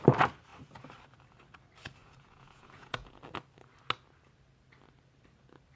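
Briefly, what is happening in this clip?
Paper rustling as the pages of a paperback book are turned and handled, with a few soft clicks and taps.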